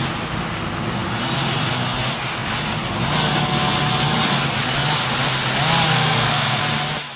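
Engines of parked utility trucks idling: a steady low hum under a broad outdoor noise, fading out near the end.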